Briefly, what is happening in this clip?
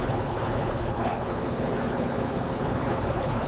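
Diesel shunting locomotive running along the track, heard from inside its cab: a steady engine rumble with wheel and rail noise.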